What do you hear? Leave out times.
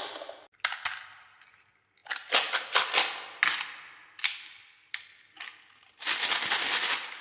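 Glass marbles and balls clacking against each other and on wood in a string of sharp clacks, each ringing off briefly.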